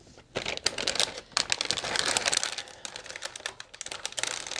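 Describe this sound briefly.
Large metallised anti-static bag crinkling and rustling as hands handle and open it, in irregular bursts with a few short pauses.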